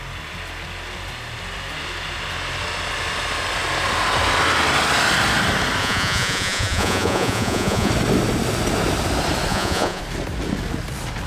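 Mitsubishi L200 pickup's engine running as it drives through deep snow, its tyres churning snow, swelling to a pass-by about four and a half seconds in and then fading. After an abrupt change, a pickup engine runs under load climbing out of a stream, with rushing water behind it.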